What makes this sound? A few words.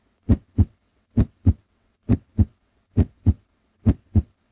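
thumps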